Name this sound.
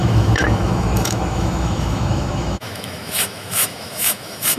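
dental floss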